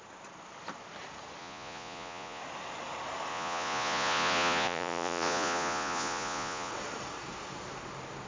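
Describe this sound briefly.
Road noise of a taxi heard from its back seat while moving.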